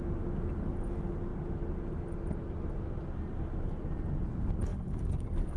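Car driving, heard from inside the cabin: a steady low road-and-engine rumble with a steady hum. A few light clicks and knocks come near the end.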